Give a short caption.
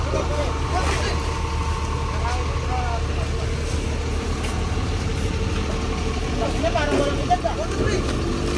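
A motor vehicle's engine running steadily with a low rumble.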